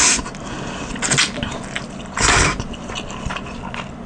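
A person slurping spicy noodle soup off a spoon. One long slurp ends just after the start, then two shorter eating noises come about a second apart, with light clicks and chewing.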